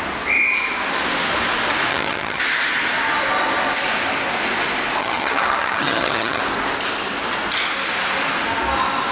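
Ice hockey play in an indoor rink: a string of sharp clacks from sticks and puck over a steady hall hiss, with players and coaches shouting. A brief high note sounds about half a second in.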